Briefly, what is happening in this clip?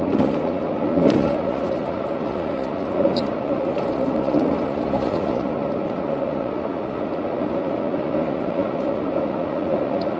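Steady road and engine noise of a car being driven, heard inside the cabin, with a constant hum.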